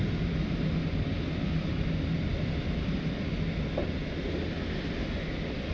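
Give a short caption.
Steady rush of airflow inside the cockpit of an L-23 Blaník glider climbing on aero-tow, with the tow plane's engine droning under it as a low steady hum.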